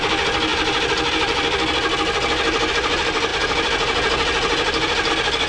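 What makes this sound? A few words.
engine cranking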